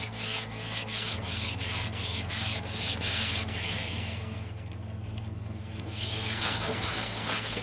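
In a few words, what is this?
fishing pole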